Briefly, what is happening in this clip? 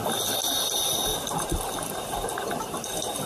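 Underwater ambience picked up by an action camera in its waterproof shell.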